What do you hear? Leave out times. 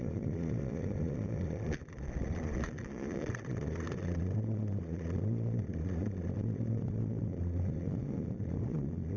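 The .40-size glow engine of an RC trainer plane running at low throttle, heard close from the plane's belly with wind rush.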